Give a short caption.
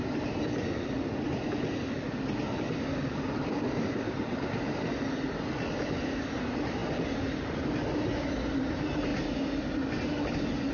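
Locomotive air horn sounding a chord in several blasts.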